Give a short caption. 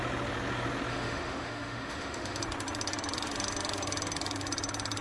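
Boat motor running steadily with a low hum.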